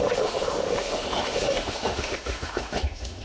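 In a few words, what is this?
water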